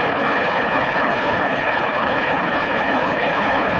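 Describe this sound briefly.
Freight train hauled by SNCF electric locomotive BB 7345 rolling past, its wheels and wagons making a steady rolling rush with a steady high whine over it.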